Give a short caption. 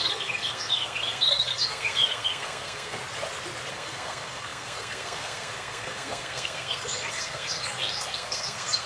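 Small stream rushing steadily over a shallow bed.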